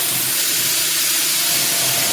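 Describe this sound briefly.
CNC router spindle running as a 20-degree engraving bit cuts letters into a composite panel: a steady hiss with a faint whining tone that comes and goes.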